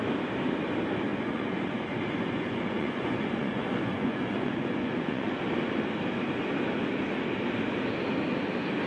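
Long container freight train passing on the adjacent track: a steady, loud rumble of the wagons' wheels running on the rails.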